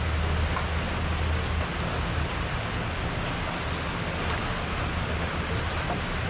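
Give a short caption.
Steady rain on a porch.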